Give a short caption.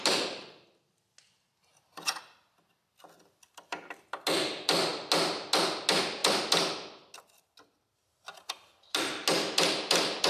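A chisel driven into old weld and patch steel on a car's door hinge pillar.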